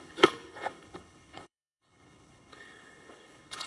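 A few light knocks and clicks from handling the door parts, the loudest a sharp knock about half a second in, with a brief dead-silent gap partway through.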